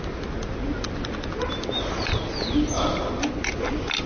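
Scattered small clicks and rattles of a key being worked in a motorcycle's ignition switch, which is playing up; the engine is not running. A bird chirps briefly a couple of times.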